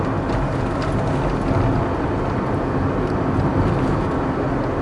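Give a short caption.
A car driving through city streets, with steady engine and tyre noise.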